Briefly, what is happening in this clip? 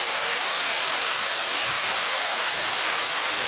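Meat, pork skin and an egg sizzling in their own fat on a hot stone over a fire: a steady hiss.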